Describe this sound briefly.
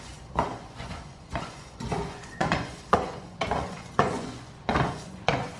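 Wooden spatula stirring and scraping whole spices dry-roasting in a nonstick frying pan, the seeds and cinnamon sticks rattling against the pan.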